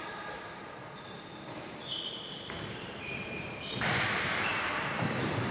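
Handball play on an indoor court: short high squeaks of sports shoes on the wooden floor and the ball bouncing, echoing in a large hall. About four seconds in, a sudden loud burst of noise rings through the hall and fades over a couple of seconds.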